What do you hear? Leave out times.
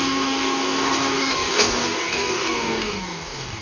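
Electric mixer grinder's motor running at full speed with a steel jar, grinding peeled ginger with a spoonful of water into paste.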